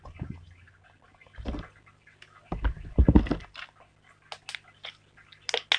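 Slime being squeezed and stretched by hand, squelching with a few dull thumps around the middle and a run of sharp clicking pops that grows thicker near the end. The slime is slightly overactivated.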